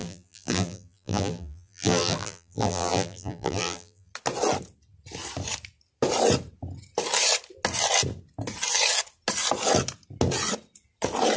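Metal ladle scraping around a large metal pot as thick besan barfi mixture, just combined with sugar syrup, is stirred well. The strokes come in a quick rasping rhythm of about two to three a second.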